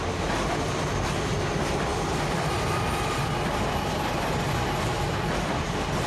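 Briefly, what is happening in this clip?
Odakyu commuter train running through the station at speed without stopping.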